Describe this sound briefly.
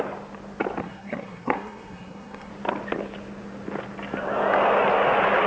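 A tennis rally.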